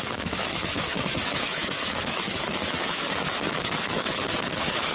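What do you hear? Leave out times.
Steady rain falling on forest foliage: an even hiss, dotted with many small drop hits.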